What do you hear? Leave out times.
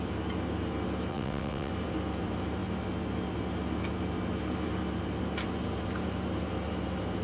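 Steady mechanical hum, like an appliance or air conditioner running, with a few faint light clicks.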